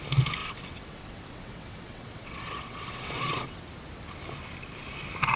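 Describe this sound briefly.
Radio-controlled scale rock crawler working over rocks: its electric motor and drivetrain whir in short bursts, one with a gliding whine, as the tyres scrabble on stone.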